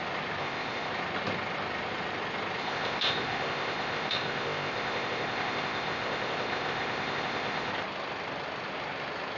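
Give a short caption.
Parked fire engines idling steadily, a continuous engine drone with a faint steady hum.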